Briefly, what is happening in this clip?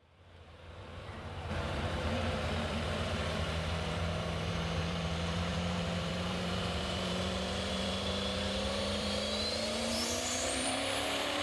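Diesel 4x4 pickup's engine at full throttle pulling a weight-transfer sled.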